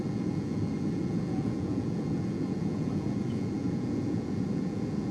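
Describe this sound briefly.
Airliner engines and rushing air heard inside the passenger cabin on final approach to landing.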